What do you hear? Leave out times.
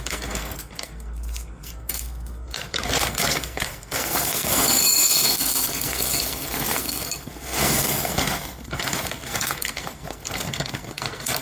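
Chocolate cereal squares pouring from a plastic bag into a ceramic bowl, a dense rapid rattle and clatter mixed with the bag crinkling.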